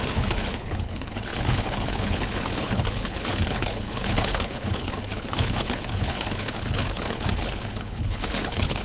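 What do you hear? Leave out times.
Heavy rain falling on a car's roof and windshield, heard from inside the cabin as a dense, steady downpour.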